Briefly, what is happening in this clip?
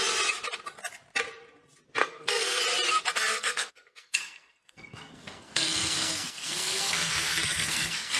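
Electric drilling in several loud bursts broken by short pauses.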